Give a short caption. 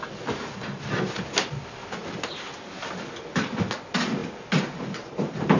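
A bed sheet being smoothed and tucked in on a wooden-framed bed: rustling cloth with scattered light knocks and clicks.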